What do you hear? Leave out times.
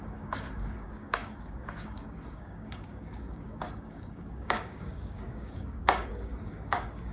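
A flat spatula scraping and tapping against a metal baking tray as date paste is spread, along with the soft rubbing of hands pressing dough.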